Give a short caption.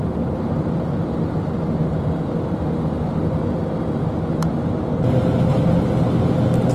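Steady low hum of a running vehicle engine.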